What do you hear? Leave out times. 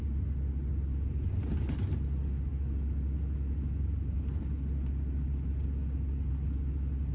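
Scania Irizar Intercentury 12.32 coach heard from inside the passenger cabin while cruising: a steady, loud low engine and road drone, with a few brief faint hisses.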